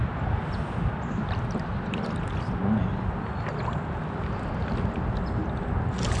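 Steady wash of river water around a drifting raft, with a few faint ticks and a short splash from a paddle near the end.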